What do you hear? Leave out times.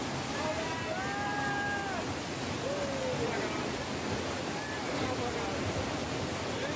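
A staged flood on a subway station film set: a torrent of water pouring down and surging across the floor in a loud, steady rush that does not let up.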